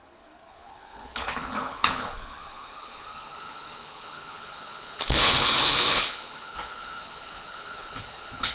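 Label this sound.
welder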